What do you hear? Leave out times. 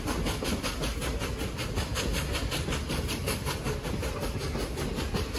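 Heritage excursion train running along the line: a steady rumble of rolling cars with the clickety-clack of wheels over the rail joints.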